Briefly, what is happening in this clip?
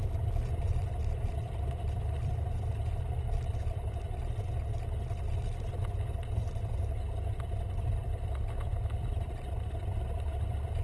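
Cessna 172R's four-cylinder Lycoming engine and propeller, throttled back to idle during the landing rollout, heard from inside the cabin.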